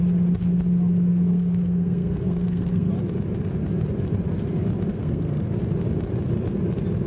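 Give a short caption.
Airliner cabin noise as the plane rolls along the runway: a loud, steady rumble of engines and wheels.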